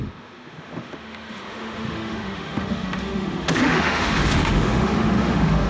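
Fiat Fiorino van's 1.4 flex four-cylinder engine being started: it catches suddenly about three and a half seconds in and settles into a steady idle.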